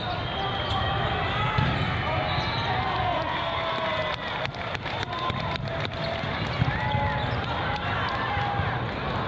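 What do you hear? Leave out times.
Busy indoor volleyball hall: many voices talking and calling at once, with sneakers squeaking on the sport-court floor and balls thudding as they are hit and bounce.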